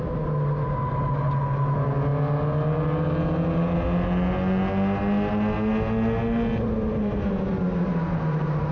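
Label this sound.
car engine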